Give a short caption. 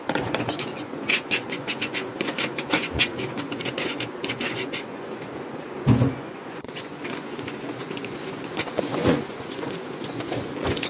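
Small kitchen handling sounds: a run of quick clicks and scrapes.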